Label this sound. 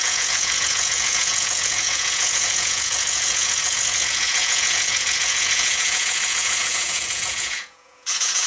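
wood lathe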